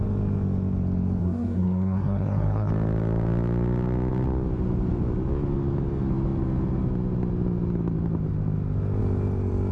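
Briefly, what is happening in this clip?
Onboard sound of a Yamaha motorcycle engine under way, its pitch climbing in long sweeps as the rider accelerates and dropping back when he eases off or shifts, several times over.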